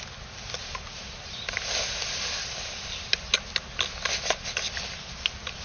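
Rustling and handling noise close to the microphone, with a quick irregular run of sharp clicks about halfway through, as something small is worked in the hands.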